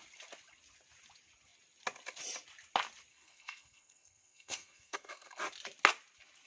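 Bolo knife chopping and tearing into fibrous banana stalks and leaf litter on muddy ground: irregular crunching strikes in clusters from about one and a half seconds in, the sharpest one near the end.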